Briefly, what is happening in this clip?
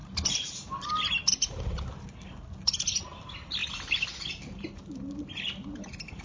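A flock of budgerigars chirping and chattering, many short sharp calls overlapping, with the occasional flutter of wings.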